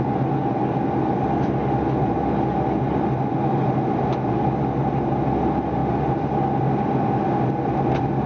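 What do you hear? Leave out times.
Steady cabin noise of a jet airliner in cruise flight: the constant rush of engines and airflow, with a steady hum and a whine on top.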